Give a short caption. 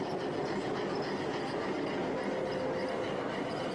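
A G-scale model steam tank locomotive hauling wagons and coaches along the layout's track, running steadily against the constant hubbub of a crowded exhibition hall.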